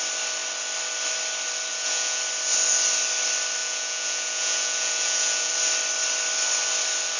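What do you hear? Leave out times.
A pressure washer spraying water.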